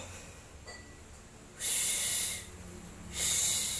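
A woman breathing hard under exertion: two hissing exhalations, the first about halfway through and the second about a second and a half later near the end.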